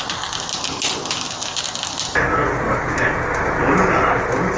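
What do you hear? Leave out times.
Rice frying in a nonstick pan, crackling faintly with scattered sharp crackles as its bottom crisps.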